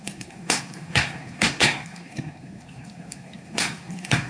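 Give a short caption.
Wood fire crackling in a stove.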